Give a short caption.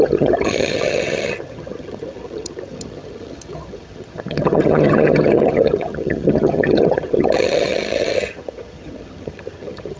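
Scuba diver breathing through a regulator, slowly and evenly.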